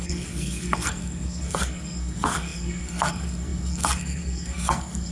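Chef's knife chopping stacked ham slices on a wooden cutting board: a slow, even run of sharp blade knocks on the board, a little under one a second.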